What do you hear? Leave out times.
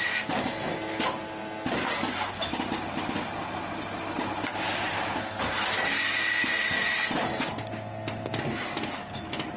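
Automated assembly machine running: a steady hum under a stream of clicks and knocks from its moving parts and pneumatic cylinders.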